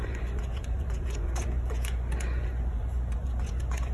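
Paper pages of a sticker book being flipped through by hand, with scattered light paper ticks and rustles. A steady low hum runs underneath.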